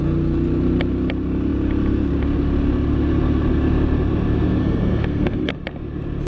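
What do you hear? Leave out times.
Cafe-racer motorcycle engine running steadily under way.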